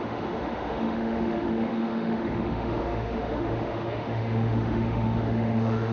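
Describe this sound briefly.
R160 subway train with Siemens equipment standing in the station, giving off a steady electrical hum made of several low, even tones.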